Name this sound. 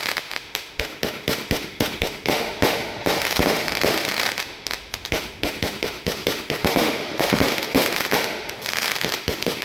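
firework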